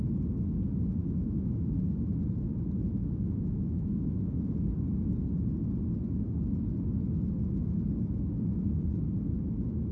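Jet airliner's engines and rushing air heard inside the cabin during the climb after take-off: a steady, low, even rumble that does not change.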